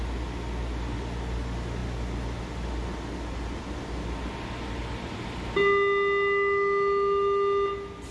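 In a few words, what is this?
subway train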